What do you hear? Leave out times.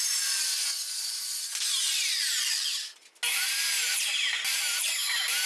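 A circular saw cutting through an OSB sheet in two long runs. After a short lull, a cordless drill drives screws into OSB in short bursts that start and stop.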